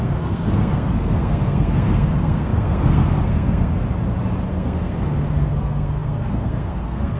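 Street traffic: a steady low rumble of vehicle engines, a heavy semi-truck's engine hum among them, with a brief sharp knock near the end.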